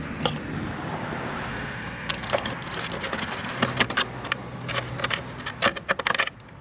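Sharp plastic clicks and snaps, two early and then a quick irregular run through the middle, as the OEM rear-view camera is worked free of its plastic spring tabs in the liftgate trim panel.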